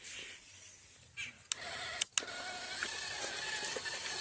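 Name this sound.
electric motor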